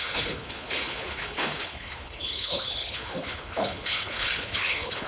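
A sow and her young piglets making short grunts, with a brief high squeak about two seconds in and scattered short knocks.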